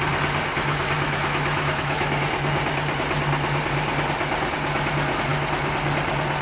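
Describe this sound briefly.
Single-cylinder diesel engine of a mini tractor idling steadily, its fan and belt drive turning.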